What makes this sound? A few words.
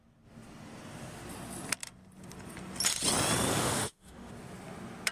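power tool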